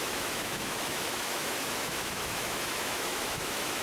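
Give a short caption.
Steady rush of a creek running high and turbulent after rain, pouring over and below a dam, with wind buffeting the microphone.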